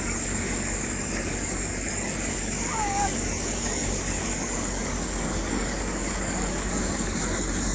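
Motorized paddy thresher running steadily with an even, constant drone and low hum while harvested rice is threshed.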